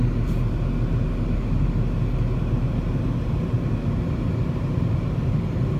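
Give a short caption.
Steady low engine and road rumble of a car driving slowly, heard from inside the cabin.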